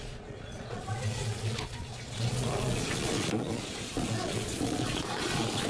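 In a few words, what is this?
running water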